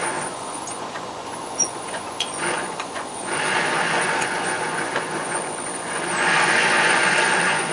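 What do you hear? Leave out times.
Cordless drill driving the threaded rod of a homemade bottle-cutting jig: a few clicks and knocks.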